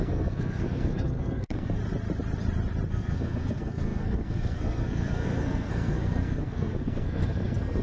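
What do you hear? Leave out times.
CNG auto-rickshaw running steadily at road speed, its engine and road noise heard from inside the open-sided cabin.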